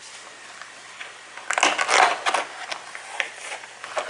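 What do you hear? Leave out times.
Unboxing a motorcycle chain: cardboard box and foil wrapper handled.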